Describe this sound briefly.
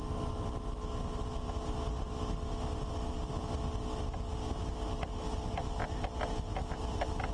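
Motorboat engine running steadily at cruising speed as the hull planes, with wind buffeting the microphone and the rush of spray.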